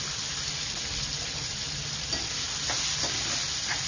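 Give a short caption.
Chopped watermelon rind sizzling in hot oil in a kadhai, freshly added to the tempering.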